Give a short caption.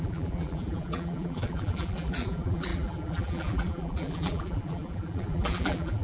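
Irregular plastic clicks and creaks as a portable air conditioner's ribbed plastic exhaust hose is screwed by hand into its plastic end ring, the ribs catching and slipping in the ring as it turns.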